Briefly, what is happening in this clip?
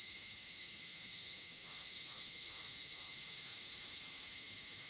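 A dawn chorus of cicadas and crickets: a dense, steady, high-pitched shrill.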